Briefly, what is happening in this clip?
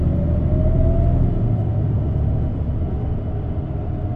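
Cabin running sound of an Isuzu Erga CNG (compressed natural gas) city bus.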